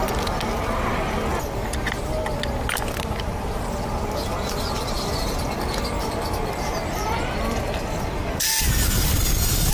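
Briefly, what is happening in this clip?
Cordless circular saw making short crosscuts through a pine board.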